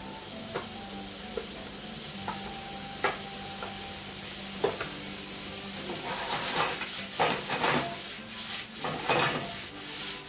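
Chopped onion, celery, fennel and cherry tomatoes sizzling in a hot stainless steel sauté pan over a gas flame, with a few clicks of a utensil on the pan. From about five and a half seconds in, repeated swishing strokes as the pan is tossed and the vegetables stirred.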